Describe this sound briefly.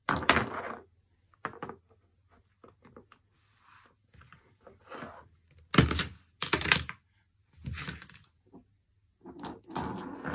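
Small glass nail polish bottles knocking and clinking against a wooden floor and a plastic basket as a toddler handles them, in scattered single knocks.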